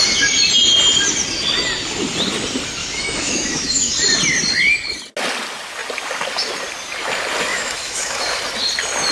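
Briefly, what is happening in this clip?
Many small birds chirping and calling over the steady rush of a shallow, stony river.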